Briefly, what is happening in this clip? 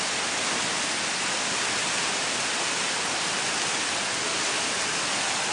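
Waterfall rushing: water falling from height and splashing onto rocks, a steady, even hiss.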